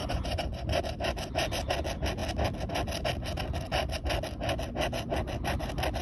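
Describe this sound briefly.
Scratch-off lottery ticket being scratched, the coating scraped away in rapid back-and-forth rasping strokes that stop briefly a few times.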